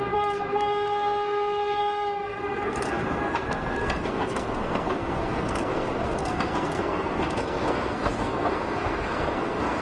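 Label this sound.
subway train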